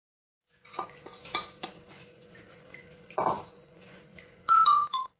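Orange spatula stirring cornstarch in a glass mixing bowl, clicking and knocking against the glass: a few light clicks, a louder knock about three and a half seconds in, and near the end three short, louder ringing tones, each a little lower in pitch.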